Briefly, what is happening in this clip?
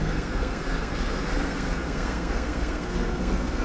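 ChME3 diesel shunting locomotive's six-cylinder diesel engine running steadily as it moves a train of freight wagons slowly through the station.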